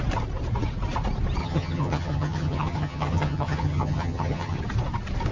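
Horse-drawn carriage on the move: horses' hooves clip-clopping in a quick, irregular patter over a steady low rumble.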